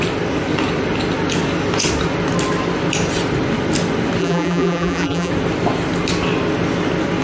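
Wet mouth sounds of someone eating rice and curry by hand: chewing, with scattered sharp lip smacks and clicks at irregular moments, over a steady low background hum.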